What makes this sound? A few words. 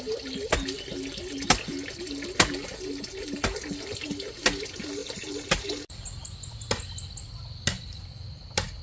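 taps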